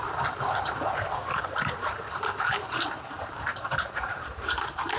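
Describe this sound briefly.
HO-scale model railway coaches rolling along sectional track, their wheels clicking irregularly over the rail joints, over a faint steady whine.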